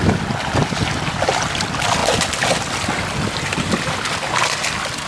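Water splashing and trickling as herring packed into a hauled-up pound net flip at the surface, with short sharp splashes about two seconds in and again near the end.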